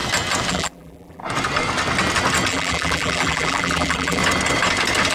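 Electric anchor windlass hauling in anchor chain: a rapid clatter of chain links running over the gypsy, with a steady high whine. It drops out for about half a second a little over half a second in.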